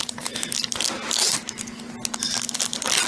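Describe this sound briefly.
Foil wrapper of a Pokémon TCG Legendary Treasures booster pack crinkling and being torn open by hand.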